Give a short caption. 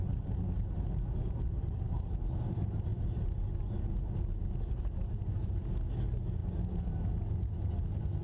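Cabin noise of a Boeing 737-800 slowing on the runway after touchdown: a steady low rumble from the wheels and airframe, with the CFM56 engines' hum and faint whines that slowly fall in pitch.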